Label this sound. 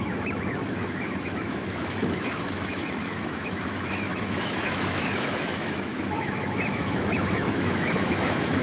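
bird flock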